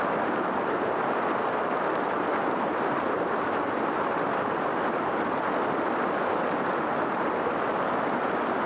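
Havasu Creek rushing steadily over rocks and small rapids, a constant even hiss of moving water.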